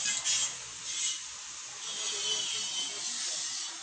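Gas welding torch hissing steadily as it works on a scooter's engine casing, with a few short scraping rasps in the first second or so.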